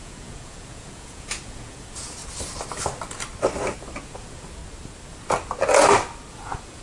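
Handling noise from a Garmin eTrex Legend handheld GPS unit turned in the hand: scattered small clicks and rustles, with a louder cluster of scraping and rubbing about five and a half seconds in.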